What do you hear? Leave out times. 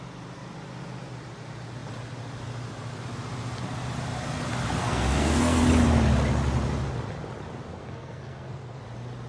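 Jeep Grand Cherokee WJ driving past on a dirt road.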